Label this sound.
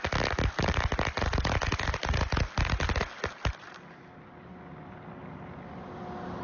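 firecrackers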